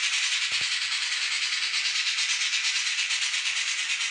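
Steam-locomotive chuffing from the DCC sound decoder of an N-scale model steam locomotive, played through its tiny onboard speaker as the locomotive runs. The chuffs come as a steady, hissy beat in a fast, even rhythm.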